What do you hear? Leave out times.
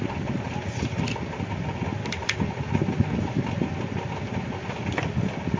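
Steady low engine-like rumble in the background, with a few sharp clicks scattered through it as wires and a plastic bulb holder are handled.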